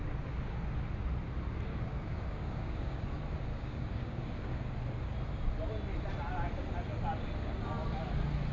左營區果貿里, Kaohsiung City - Walking in the community
Walking in the collection of residential communities, Birdsong, Traffic Sound, The weather is very hot, Traveling by train